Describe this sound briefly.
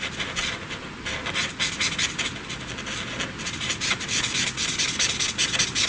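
Stampin' Blends alcohol marker tip scratching and rubbing on cardstock in many quick, short colouring strokes.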